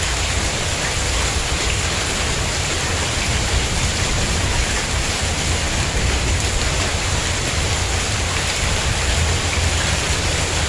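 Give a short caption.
Steady rain falling on a tiled courtyard and potted plants, with a continuous low rumble underneath.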